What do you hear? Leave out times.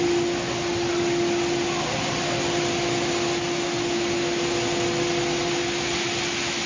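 Automatic shot blasting machine running: a loud, steady hiss over a constant motor hum.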